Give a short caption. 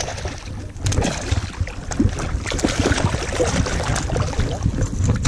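Shallow water splashing and sloshing close by as a hooked red drum is played in to the wading angler, with wind rumbling on the microphone.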